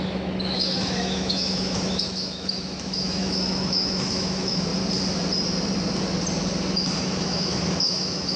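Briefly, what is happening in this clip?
Basketball game sound in a large hall: a steady low hum.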